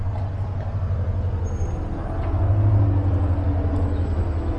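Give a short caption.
Motor vehicle traffic close by: a steady low engine rumble.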